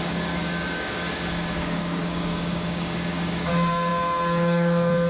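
Syil X7 CNC milling machine cutting with a 3/8-inch end mill at about 10,000 RPM under flood coolant. It makes a steady whine over the hiss and splash of coolant spray, and the whine grows louder and sharper about three and a half seconds in.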